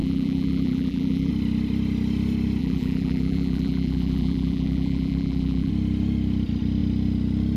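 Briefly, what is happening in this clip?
2023 Yamaha MT-09's inline three-cylinder engine idling steadily through an SC Project CR-T carbon slip-on exhaust with a cat-delete link pipe.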